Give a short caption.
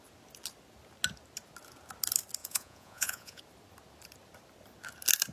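Close-up chewing and wet mouth sounds of a person eating cooked crayfish, with many sharp clicks and crackles from the shells.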